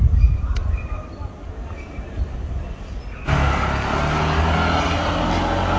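Street ambience: a low rumble at first, then after a sudden cut the steady low hum of a motor vehicle engine running.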